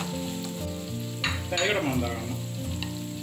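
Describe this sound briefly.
Sliced onions sizzling in hot oil in a non-stick frying pan while being stirred with a wooden spoon.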